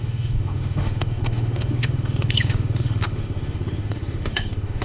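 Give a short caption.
A small engine running steadily in the background, low-pitched with a fast even pulse, with scattered sharp clicks of a spoon against a ceramic bowl and eating sounds on top.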